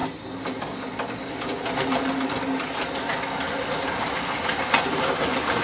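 OO gauge model InterCity 125 (HST) train running on track: a steady electric-motor hum with rapid small clicks of wheels over the rail joints, and one louder click about four and a half seconds in.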